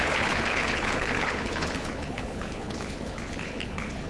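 Arena crowd applauding, the applause loudest at first and dying away over about two seconds into a low hall murmur with a few scattered claps.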